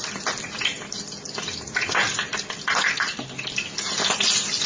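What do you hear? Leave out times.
Hot oil sizzling in a frying pan as fried eggplant slices are lifted out one by one, with scattered clicks and scrapes of a utensil against the pan.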